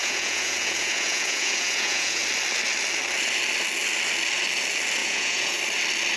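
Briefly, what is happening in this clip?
MIG welding arc from a Simder SD5010 Pro multi-process welder sizzling steadily as a bead is laid.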